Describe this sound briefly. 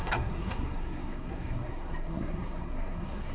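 1992 Toyota Hiace's 2.4-litre diesel engine being started: a few clicks.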